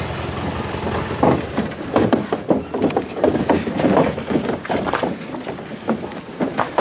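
A vehicle engine idling with a low steady hum. From about a second in, a string of irregular, louder bumps and sounds is heard over it.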